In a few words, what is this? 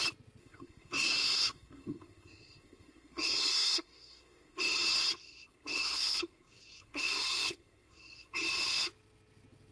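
owl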